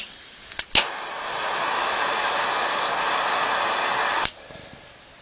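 A lighter clicked three times, then a steady hiss of gas and flame for about three and a half seconds, cut off by another click.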